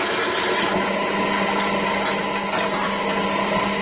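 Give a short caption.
Drill press motor running steadily while a step drill bit scrapes and grinds through a plate, the cutting noise swelling and easing a few times as the bit is fed, with scattered sharp clicks.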